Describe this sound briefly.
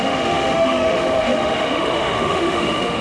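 JR Kyushu 885-series electric express train pulling slowly into a station platform, with a steady whine of several held tones over the running noise.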